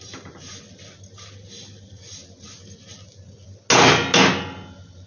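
Metal spatula scraping and tossing dry poha chivda around a metal kadai in quick, rustling strokes. A little over three and a half seconds in come two loud metallic knocks with a ringing tail, then two lighter knocks near the end, as the spatula is rapped against the pan.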